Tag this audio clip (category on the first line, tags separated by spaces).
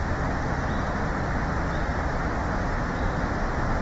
Soundscapes > Nature
raspberry-pi Dendrophone natural-soundscape nature artistic-intervention phenological-recording sound-installation alice-holt-forest data-to-sound weather-data soundscape modified-soundscape field-recording